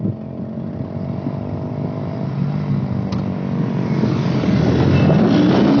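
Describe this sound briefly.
Bajaj Pulsar NS 125's single-cylinder engine running at road speed under heavy wind rush on the microphone.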